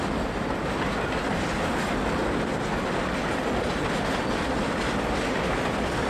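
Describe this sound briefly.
JS class steam locomotive working a long train of loaded wagons.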